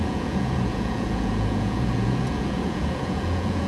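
A car's engine and road noise heard from inside the cabin as it drives slowly, a steady low hum.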